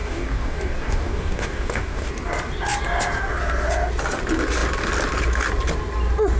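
Small plastic toys clicking and knocking as they are handled, over a steady low rumble. A faint, wavering call sounds in the background about two and a half seconds in, and a short falling one near the end.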